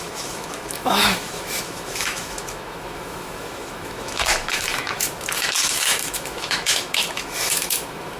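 A sharp click about halfway through, then an irregular run of close-up crackles and clicks for a few seconds, from a water jelly dessert being handled and eaten.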